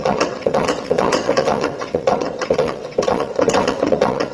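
Hand pump of a dead-weight tester being worked in quick strokes, a rapid run of clicks and knocks, building pressure to lift the piston and calibration weights.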